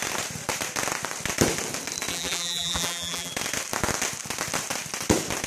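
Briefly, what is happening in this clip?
Aerial fireworks bursting.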